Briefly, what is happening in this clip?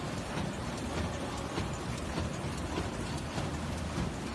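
Automatic square-bottom handle paper bag making machine running.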